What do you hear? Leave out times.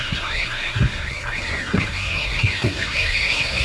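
Fishing reel being cranked to bring in a hooked striped bass.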